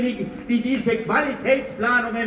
berlin, strasse des - no nukes protesters approaching
anti nuclear power demonstration reaches final destination.
Germany, March 2011